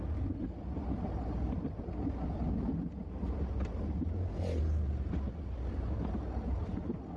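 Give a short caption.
Rail vehicle running along narrow-gauge track: a steady low rumble with frequent short clicks, and wind on the microphone.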